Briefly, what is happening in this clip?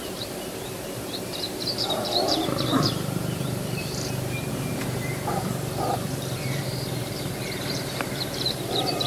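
Lions growling while mating.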